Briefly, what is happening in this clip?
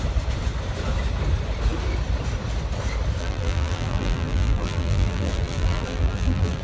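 Triple Crown RoadRailer trailers of a freight train rolling past on their rail bogies: a steady rumble of steel wheels on the track, with occasional clicks from the wheels at rail joints.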